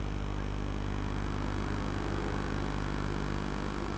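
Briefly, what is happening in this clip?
Diesel engines of large hydraulic crawler excavators running steadily, a continuous low engine note with no strokes or breaks.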